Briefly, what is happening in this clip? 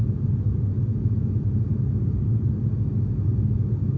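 ATR 42 turboprop's engines and propellers heard from inside the passenger cabin: a deep, steady drone that holds unchanged throughout.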